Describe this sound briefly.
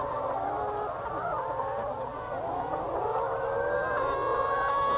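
A large flock of free-range laying hens calling all at once: a continuous chorus of overlapping clucks and drawn-out calls that rise and fall in pitch.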